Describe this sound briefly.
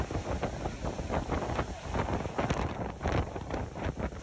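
Wind buffeting the microphone on a moving cruise boat: a loud, dense rush of noise with rapid, irregular gusty bursts.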